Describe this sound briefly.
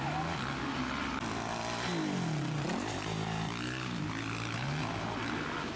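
Motocross bike engines revving hard on the track, their pitch climbing and dropping again and again with throttle and gear changes, at times two engines overlapping.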